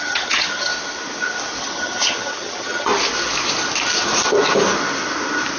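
Light clicks and small scrapes of a hand oiler's pump plunger, spring and cap being handled and fitted together with gloved hands, a handful of separate ticks with a small cluster past the middle.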